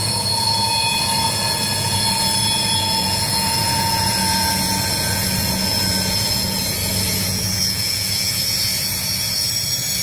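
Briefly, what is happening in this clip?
Freight train led by TasRail TR class diesel-electric locomotives passing with its container wagons. A steady low engine hum runs under high-pitched wheel squeal of several shifting tones.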